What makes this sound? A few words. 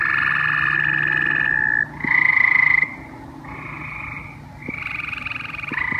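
frog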